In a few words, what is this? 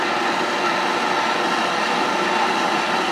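gas torch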